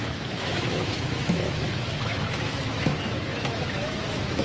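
A steady, noisy din with faint voices in the background and a few short clicks and knocks.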